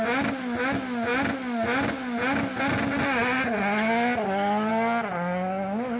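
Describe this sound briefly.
Rally car engine revving through a hairpin, its pitch dropping as it slows and climbing as it accelerates out.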